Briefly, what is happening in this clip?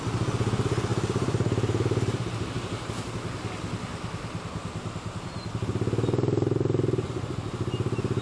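Motorcycle engine running at low speed.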